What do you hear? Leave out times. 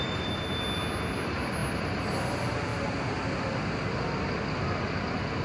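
Low-floor city bus pulling slowly away.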